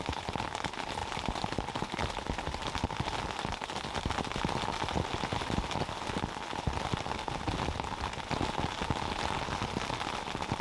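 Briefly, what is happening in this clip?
Rain pattering steadily on the tent fabric, heard from inside the tent as a dense wash of countless small drop hits.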